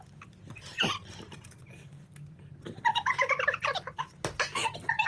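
Foil candy wrapper crinkling as a chocolate is unwrapped, then from about three seconds in, loud high-pitched girls' giggling.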